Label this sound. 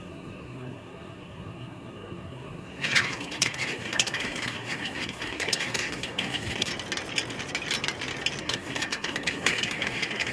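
film reel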